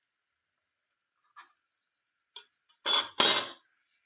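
Metal spatula on a tava (flat griddle pan): two light clinks, then two loud metal-on-metal scraping clatters about three seconds in.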